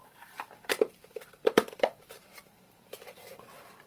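Hard plastic clicks and knocks from a multimeter's casing being handled, as its back cover is pressed onto the body and the meter is turned over. A cluster of sharp clicks comes between about one and two seconds in.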